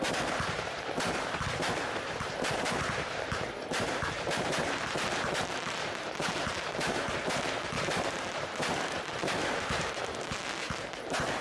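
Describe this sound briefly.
Fireworks firing in rapid succession: launches and bursts with crackling stars, overlapping so the bangs never stop.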